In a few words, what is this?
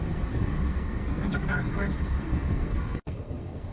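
car interior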